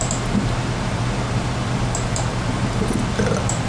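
A few faint clicks of a computer mouse, coming in pairs, over a steady low electrical hum.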